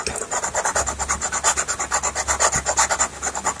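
Pastel pencil scratching on paper in quick, short, repeated shading strokes, several a second.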